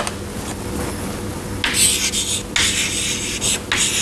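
Chalk writing on a chalkboard: scratchy strokes, with three sharp taps as the chalk strikes the board.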